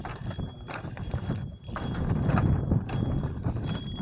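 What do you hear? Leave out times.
Spinning reel being cranked in short turns, its gears whirring and clicking as the rod is worked to jig a live bait.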